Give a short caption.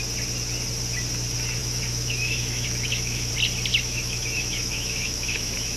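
Outdoor ambience from a live wildlife camera: many short bird chirps and whistles throughout over a steady high insect drone and a low steady hum.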